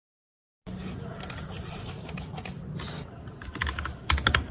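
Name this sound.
keyboard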